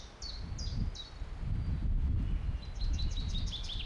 Morning forest near river and train 2
Sound of spring morning in forest. Birds are singing. A river flows nearby and a train runs in distance.